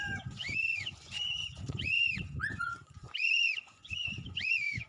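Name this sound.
whistle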